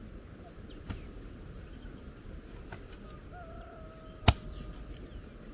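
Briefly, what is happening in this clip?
Hand hoe chopping into grassy soil.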